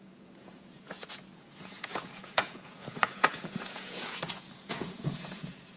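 Handling noise of paper and the recording setup being moved: rustling with a string of sharp clicks, busiest in the middle, dying away near the end.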